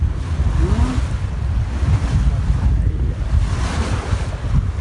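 Strong wind buffeting the microphone at sea, over the rush of choppy waves splashing around the boat.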